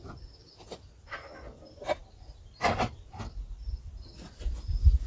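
Scattered clicks and knocks of gloved hands working at a skid steer's hydraulic fill point, with a low rumble about four and a half seconds in.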